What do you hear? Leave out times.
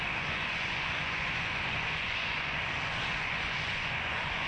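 Airliner engines running steadily.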